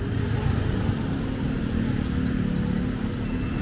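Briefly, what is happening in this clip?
Road traffic: engines of passing motorcycles and cars running steadily.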